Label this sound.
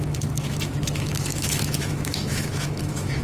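plastic packaging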